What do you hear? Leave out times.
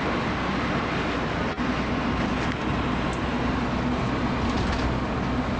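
Steady engine and tyre noise inside a motorhome driving at motorway speed, with scattered light clicks and rattles from the interior.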